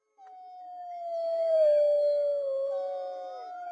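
A dog howling: one long howl that slowly falls in pitch, with a second howl joining near the end and cutting off abruptly.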